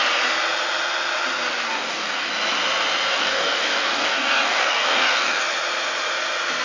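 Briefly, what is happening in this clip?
Electric chain mortiser running, its cutting chain plunging into a timber beam: a steady motor whine whose pitch and loudness shift as the chain bites into the wood.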